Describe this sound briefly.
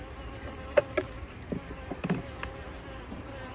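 Honey bees buzzing steadily around an open hive.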